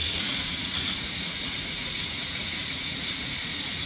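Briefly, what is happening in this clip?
Battery-powered chain lift of a K'nex toy roller coaster running, a steady faint clattering whir, with two louder rattling stretches.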